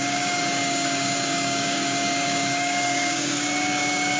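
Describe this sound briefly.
An electric sander runs steadily.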